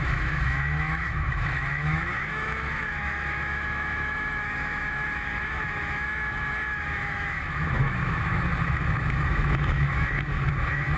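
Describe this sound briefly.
Snowmobile engine running under throttle, its pitch rising and falling as the rider speeds up and eases off.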